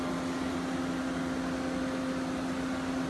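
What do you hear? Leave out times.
Mattison rotary knife lathe running, its knife head cutting a square treated-pine verandah post into a turned post.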